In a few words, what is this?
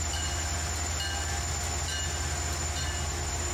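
freight train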